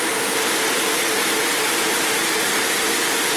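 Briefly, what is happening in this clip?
Multi-blade granite block cutter running steadily as its large water-cooled circular saw cuts down through a granite block. The sound is an even, unchanging hiss of blade, stone and spray water, with a faint hum.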